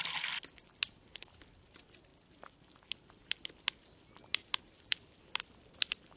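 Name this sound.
pouring water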